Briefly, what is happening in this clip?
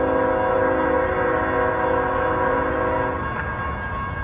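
Air horn of the lead CSX GE ES44AH diesel locomotive sounding a series of long and short chord blasts, the warning for the road crossings ahead. A low diesel rumble runs underneath.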